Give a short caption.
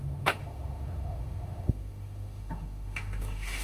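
Garden hose spray nozzle hissing as water sprays over garden plants, swelling and easing in strength.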